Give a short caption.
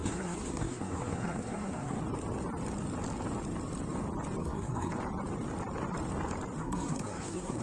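Motorcycle engine running steadily on the move, with wind buffeting the microphone.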